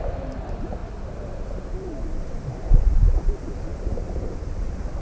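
Wind buffeting the microphone as a low rumble, surging about three seconds in, with faint distant voices underneath.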